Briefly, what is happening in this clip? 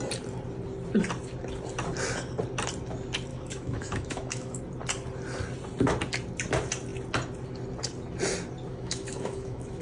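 Mealtime eating sounds: a metal fork clicking and scraping on a ceramic plate at irregular moments, with chewing in between, over a low steady hum.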